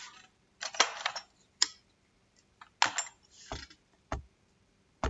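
Computer mouse clicks: about six short, sharp clicks, some in quick little clusters, spread over a few seconds as a browser video player is being started.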